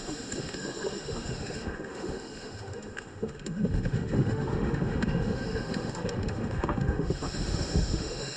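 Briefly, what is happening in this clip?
Scuba diver's regulator breathing underwater.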